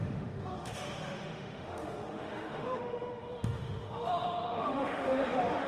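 Futsal ball being kicked and bouncing on a hard gym floor, several sharp knocks echoing in the hall. Players shout over the play, louder in the second half.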